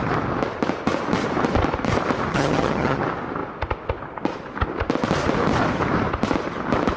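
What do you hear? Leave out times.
Aerial fireworks barrage: many shells launching and bursting in quick succession, making a dense, continuous crackle of bangs. It comes in several waves that each start abruptly, growing louder and denser as it goes.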